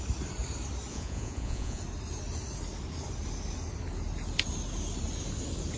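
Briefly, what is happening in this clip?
Wind buffeting the microphone outdoors: a steady low rumble.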